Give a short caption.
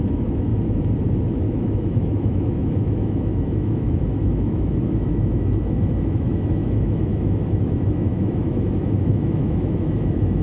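Airliner's turbofan engines and rushing air heard from inside the cabin beside the wing during the climb after takeoff: a steady, deep rush with a faint even whine on top and no change in pitch.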